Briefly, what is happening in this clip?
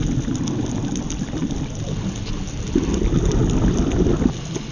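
Scuba diver breathing through a regulator underwater.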